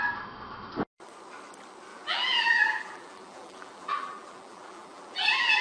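Cat meowing: a meow right at the start, then two longer meows a few seconds apart with a short one between them, each rising in pitch and then holding.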